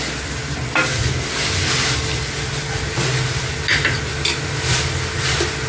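Gas stove burner running under an empty small iron tempering pan, a low steady noise, with a few light clicks. The loudest click comes a little past the middle.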